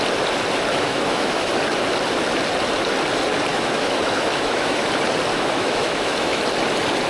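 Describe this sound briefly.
Mountain stream flowing steadily, a constant rush of water.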